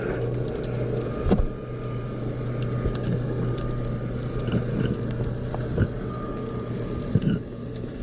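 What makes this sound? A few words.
boat engine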